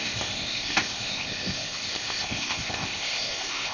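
Water running at the kitchen sink as goat meat is rinsed and drained in a bowl, with one sharp knock about a second in.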